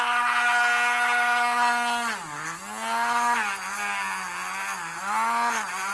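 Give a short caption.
Handheld rotary tool with a brass wire wheel running at high speed.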